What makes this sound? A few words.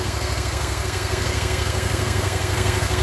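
motorcycle engine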